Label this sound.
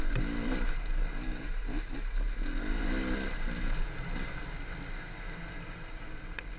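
dirt bike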